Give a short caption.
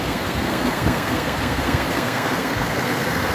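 Small stream running steadily over stones.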